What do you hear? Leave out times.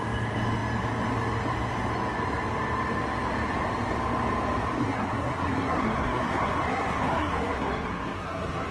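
Tsukuba Express TX-2000 series electric train heard from inside the passenger car.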